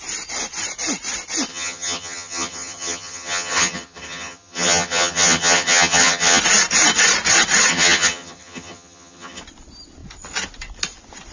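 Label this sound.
scraping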